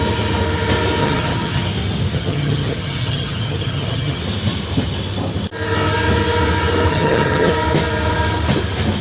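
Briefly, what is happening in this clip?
Passenger train running at speed, heard from an open coach doorway, with a steady rumble of wheels on rail.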